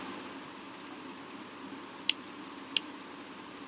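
Two sharp computer mouse clicks about two seconds in, roughly 0.7 s apart, over faint room hiss.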